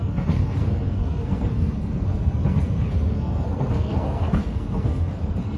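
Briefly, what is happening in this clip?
Running noise of a moving passenger train heard from inside an economy coach: a steady low rumble from wheels and rails, with occasional faint clicks.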